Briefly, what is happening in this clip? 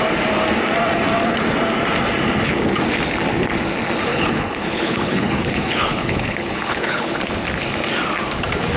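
Riding an e-mountain bike: tyre and frame rattle, many small clicks and knocks, and wind on the microphone.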